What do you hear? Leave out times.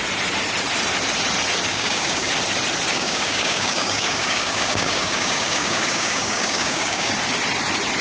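Steady rushing of water, like a rain-swollen stream running through landslide debris.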